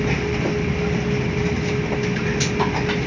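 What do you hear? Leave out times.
Airbus A350 cabin noise while taxiing: a steady low rumble with a constant hum, broken by occasional light clicks and rattles.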